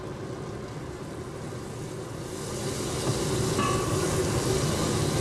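Butter sizzling in a stainless steel pot around freshly added sage, rosemary and thyme, getting louder about two and a half seconds in as a wooden spoon stirs the herbs through the fat.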